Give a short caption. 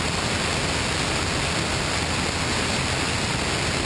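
Steady, loud rush of airflow over a camera mounted outside, under the wing of a Cessna 162 Skycatcher in flight, with no change in level.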